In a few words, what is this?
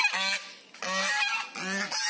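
goose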